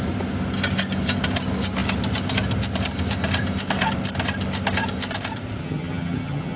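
Hand water pump being worked: quick metallic clicks and clanks from the handle and plunger, coming thick and fast from about a second in until nearly six seconds, while water pours from the spout into a tub made from an old tire. Under it all is a steady low engine-like drone.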